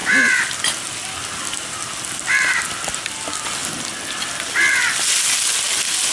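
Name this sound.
frying onions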